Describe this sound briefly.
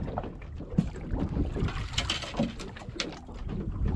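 Wind and water slapping around a small fishing boat's hull, with scattered clicks and knocks of hands handling gear at the rail.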